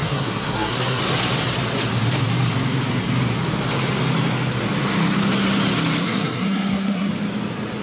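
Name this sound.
traffic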